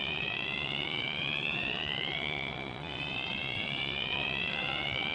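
Emergency alarm siren sounding a slow rising whoop. Each tone climbs steadily for about three and a half seconds, then drops back and starts over, with a new rise beginning about two and a half seconds in.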